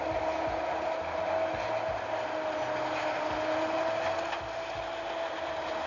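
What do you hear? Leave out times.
Claas Jaguar 980 self-propelled forage harvester chopping maize, a steady machine drone with a high whine that wavers slightly in pitch. The tractor and trailer running alongside it blend into the drone.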